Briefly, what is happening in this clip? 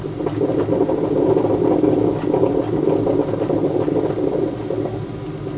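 Melitta Look Therm Timer filter coffee machine brewing: water bubbling and gurgling as it boils through the heater.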